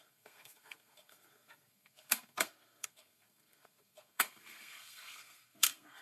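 Sharp plastic clicks of a multi-disc CD jewel case being handled: two close together a little over two seconds in, then single louder clicks about four and a half and six seconds in, with a faint rustle between them.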